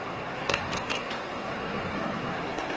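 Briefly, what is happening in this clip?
Scissors snipping through the fabric backing of a piece of fur.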